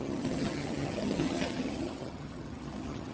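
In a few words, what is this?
sea waves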